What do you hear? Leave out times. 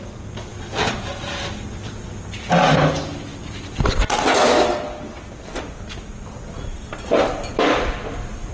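Metal handling clatter: a bronze cymbal and steel weight bars knocking and scraping on a perforated steel welding table. A few separate clanks.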